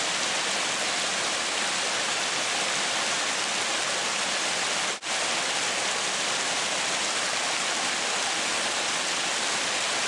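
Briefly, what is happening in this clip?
Creek water rushing steadily, a loud even wash of running water, broken by about five very brief dropouts.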